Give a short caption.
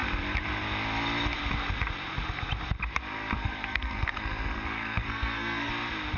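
ATV engine running under way, its pitch rising and falling several times as the throttle is worked, with a steady noisy rush and frequent knocks and rattles as the machine runs over the rough gravel track.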